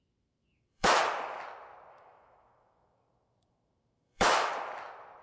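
Two shots from a Taurus 856 .38 Special snub-nose revolver, about three seconds apart, each followed by a fading echo.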